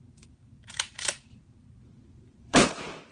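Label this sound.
shotgun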